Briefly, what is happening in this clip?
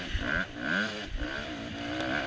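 Motocross dirt bike engine heard from the rider's helmet camera, revving hard, its pitch climbing and dropping again and again as the bike is ridden around the track. A few sharp knocks break in along the way.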